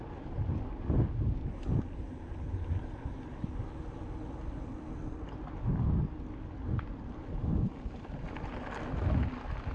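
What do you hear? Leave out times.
Mountain bike riding along a dirt trail: tyre and drivetrain noise with wind on the microphone.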